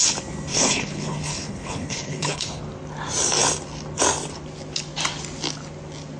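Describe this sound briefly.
Close-up mouth sounds of a person eating noodle soup: slurps, chewing and lip smacks in short, irregular bursts.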